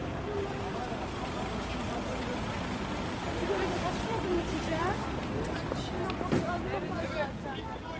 Badstraße, Berlin - shop keeper shouting, church bells ringing. In front of a Turkish supermarket. [I used the Hi-MD-recorder Sony MZ-NH900 with external microphone Beyerdynamic MCE 82]
Berlin, Germany